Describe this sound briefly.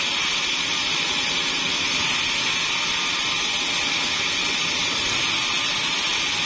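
Large sawmill band saw ripping a teak log lengthwise into a wide board: a steady, high-pitched cutting noise that holds without a break.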